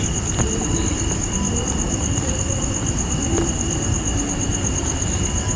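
A cricket chirping in a steady, evenly pulsed high trill over a constant low background hiss.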